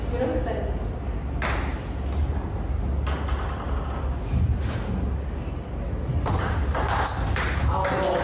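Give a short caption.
Table tennis ball clicking as it strikes the table and the bats.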